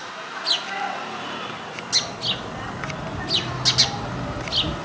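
Small bird chirping: about ten short, sharp chirps at uneven spacing, each sliding steeply down in pitch.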